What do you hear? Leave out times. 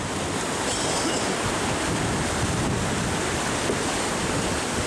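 Wind buffeting the microphone over water rushing and splashing past the hull of a 39-foot sailboat running downwind through breaking waves.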